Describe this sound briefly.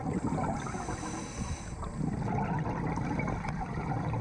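Scuba diver breathing through a regulator, heard underwater through the camera housing.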